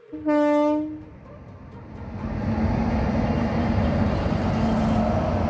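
Indian Railways WAP-5 electric locomotive sounding its horn in one short blast, then the rumble of the locomotive running past builds and holds steady with a low hum.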